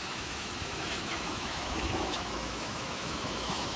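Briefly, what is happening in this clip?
High-pressure washer jet spraying water onto a motorcycle's fairing and wheel: a steady, loud hiss.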